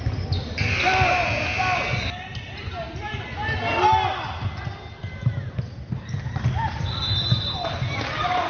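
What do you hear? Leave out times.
Basketball game play on a hardwood gym floor: the ball bouncing and feet thudding, with short sneaker squeaks, under indistinct voices of players and spectators, echoing in the large hall.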